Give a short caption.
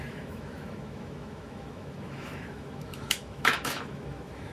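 Planner supplies being handled on a desk: a few sharp clicks and short scraping sounds.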